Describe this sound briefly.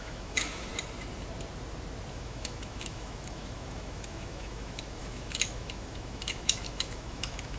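Scattered small clicks and taps of metal and plastic parts being handled as a hammer solenoid is fitted by hand into a typewriter carriage.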